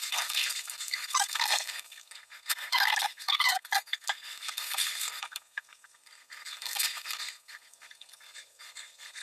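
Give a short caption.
Water draining out through a small S-bend in a Bosch dishwasher's translucent plastic side panel, trickling and gurgling in quick irregular spurts.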